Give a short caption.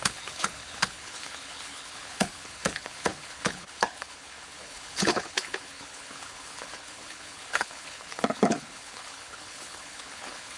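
Cleaver and knife chopping and cutting beef ribs on a wooden chopping block: a string of sharp, irregular knocks.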